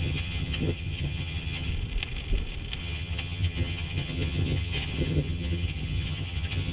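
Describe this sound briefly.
Arc welding on a steel plate seam: a steady, dense crackle of the arc.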